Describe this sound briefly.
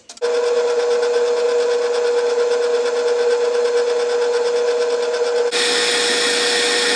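Electric stand mixer running: after a few light knocks.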